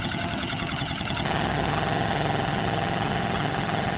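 Volvo Penta 2002 two-cylinder marine diesel running steadily on a test stand, a noisy, clunky old diesel running smoothly. About one and a half seconds in, the sound abruptly gets louder.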